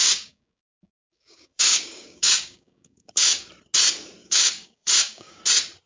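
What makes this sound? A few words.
aerosol spray can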